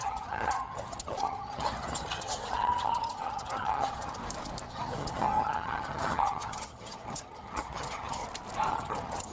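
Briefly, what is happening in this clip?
A beagle and a larger long-haired dog play-fighting, with barks, yips and whimpers coming in irregular bursts throughout.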